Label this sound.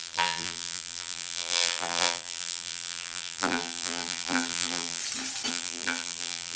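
frying pan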